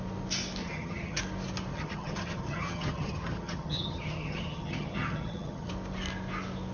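Kitchen knife cutting into the juicy flesh of a fresh pineapple: a series of quiet, wet, crunchy scrapes as the blade scores lines through it, over a steady low hum.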